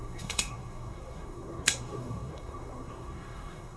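Air pistol being readied to fire after loading a dart: a quick pair of small metallic clicks about half a second in, then one sharper click just before two seconds.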